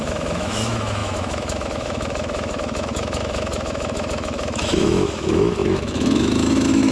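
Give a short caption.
Dirt bike engine running on a rough, rocky trail climb, its revs rising and falling with the throttle.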